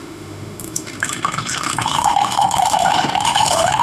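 Orange-mandarin juice drink poured from a carton into a stemmed wine glass. The stream starts splashing into the glass about a second in and keeps running as the glass fills.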